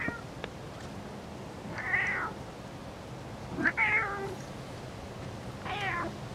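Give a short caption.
A domestic cat meowing repeatedly, about five meows.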